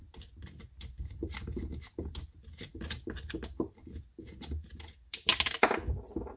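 Short clicks and rattles of the plastic housing parts and metal bolts of a dismantled air diaphragm pump being handled, with a louder clatter about five seconds in.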